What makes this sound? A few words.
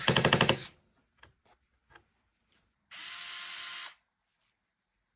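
power drill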